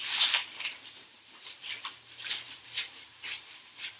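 Tent fabric rustling as it is handled, in a run of short, faint swishes about two a second.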